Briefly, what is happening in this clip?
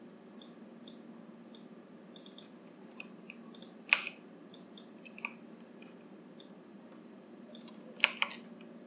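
Irregular clicks of a computer mouse, some in quick pairs and a few heavier, over a faint steady low hum.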